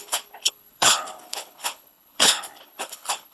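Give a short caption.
A Tokyo Marui M3 Shorty spring tri-shot airsoft shotgun firing repeatedly into a metal target plate.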